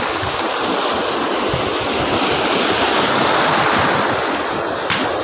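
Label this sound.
ocean waves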